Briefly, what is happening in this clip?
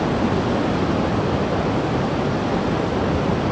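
Steady, even noise of ocean surf breaking on a sandy beach.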